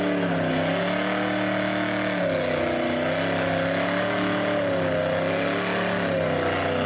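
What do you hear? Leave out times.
Supercharged LS V8 (LQ4 with an LSA supercharger) of a tractor-tired mud Jeep revving up and down as it churns through water.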